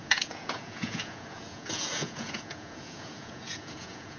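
Unpacking handling noise: a few sharp clicks and knocks as a power adapter and its cable are put down, then about a second of scraping and rubbing as a black monitor stand base is lifted out of polystyrene packaging, with a couple of lighter clicks after. A steady hiss runs underneath.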